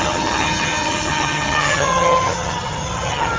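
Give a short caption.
Countertop electric blender running, chopping pineapple chunks with ice, cream and cashews into a shake.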